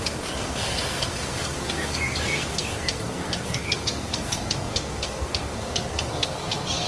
Morasko, grove at Deszczowa road - cutting bird
microphones pointed into a small groove. bird cutting air with its sharp chirp. swoosh of bushes. creaking branches. cars and dogs in activity in the distance.